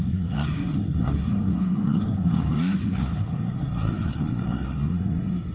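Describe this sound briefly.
Several motocross bikes racing together, their engines revving up and down as the riders accelerate out of a turn and past.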